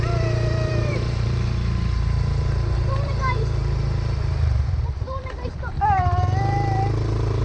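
Motor scooter riding along, its engine and wind on the microphone making a steady low rumble. A child's high voice calls out over it, briefly near the start and in a longer drawn-out call about five and a half seconds in.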